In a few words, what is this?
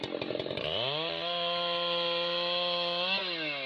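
chainsaw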